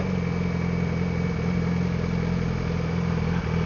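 2012 Yamaha R6's inline-four engine running at steady, low revs on its stock exhaust, an even drone with no revving.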